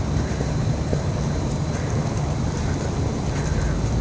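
Steady low rumble of wind on the phone's microphone, with a faint outdoor hiss.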